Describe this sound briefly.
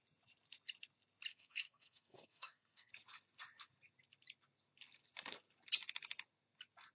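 Small parrots chirping: many short, high cheeps and clicks at an uneven pace.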